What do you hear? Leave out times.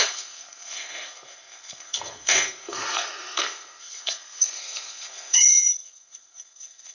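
Metal hand tools clicking and knocking against the sheet-metal body of a Beckett oil burner as it is opened up for service.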